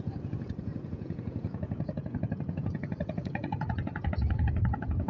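An engine running nearby with a rapid, steady chugging beat, growing louder in the second half.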